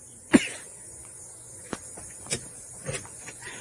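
A man's single short cough about half a second in, followed by a few faint clicks over a steady low outdoor background.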